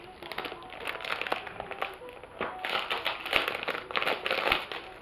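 Plastic wrapping on a pack of art canvases crinkling and crackling as it is handled and pulled out, busiest in the second half.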